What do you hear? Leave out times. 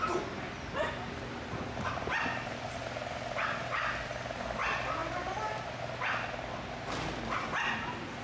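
A small dog barking again and again in short, high-pitched barks, often in quick runs of two or three.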